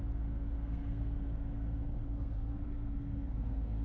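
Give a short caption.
Bobcat E42 mini excavator's diesel engine running steadily.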